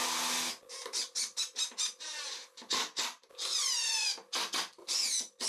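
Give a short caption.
Cordless DeWalt power driver driving screws.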